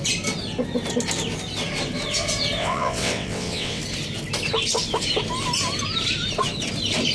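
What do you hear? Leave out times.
Chickens clucking softly, with many short, high, quick chirps and scattered sharp taps.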